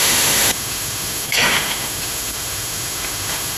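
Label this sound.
frying food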